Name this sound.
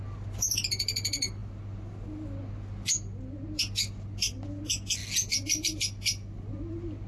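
lovebird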